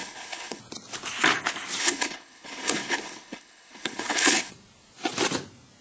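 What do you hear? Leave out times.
Filing cabinet drawers sliding and being pushed shut, about a dozen separate movements with clicks and thunks.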